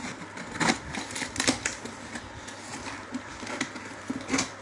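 Snap-off utility knife slicing through packing tape and cardboard on a box, a scratchy scraping broken by irregular sharp clicks and crackles as the flaps are worked open.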